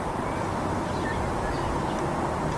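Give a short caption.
Outdoor ambience.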